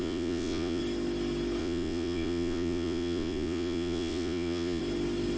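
Steady electrical hum with an even background hiss: room tone.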